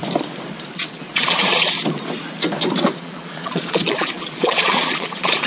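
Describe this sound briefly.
Hooked smallmouth bass thrashing at the surface beside a boat as it is netted: irregular splashing with scattered sharp knocks.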